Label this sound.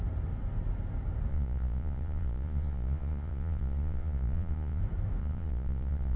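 car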